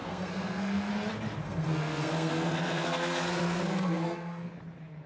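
Two cars accelerating hard away from a drag-race start line, engines at high revs with tyre squeal. One car passes close by, and the noise dies away after about four seconds.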